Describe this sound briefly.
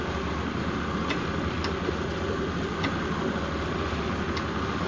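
Fishing boat's engine idling.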